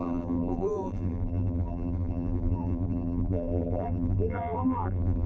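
Heavy truck's diesel engine running steadily at highway speed, heard inside the cab with road rumble. A faint, quick run of high beeps sounds through the middle.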